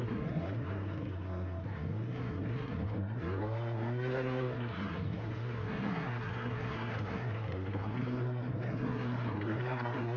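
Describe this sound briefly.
Several four-cylinder demolition derby cars' engines revving up and down over one another, with a few sharp knocks.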